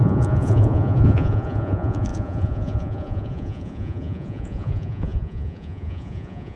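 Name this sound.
vehicle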